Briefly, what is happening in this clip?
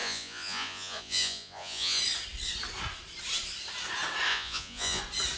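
Parrots and cockatoos screeching, a string of short, harsh, high calls.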